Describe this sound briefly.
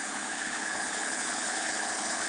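Adam's Premium Foam Cannon on a pressure washer gun spraying soap foam: a steady hiss over the steady hum of the pressure washer's pump.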